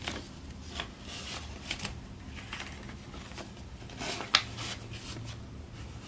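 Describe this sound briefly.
Paper banknotes rustling and flicking as a stack of bills is counted through by hand, in short irregular crisp flicks.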